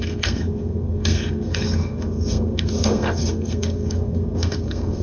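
Origami paper being folded and creased by hand: faint, scattered crinkles and rustles of the sheet, over a low steady hum.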